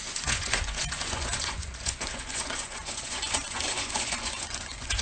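Clear plastic wrapping around a rolled diamond-painting canvas crinkling faintly and irregularly as it is handled and unrolled by hand.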